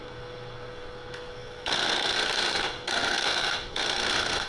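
HP 9825's built-in thermal printer printing the tape directory listing, a buzzing rattle that starts about two seconds in and runs in three stretches with short breaks between them.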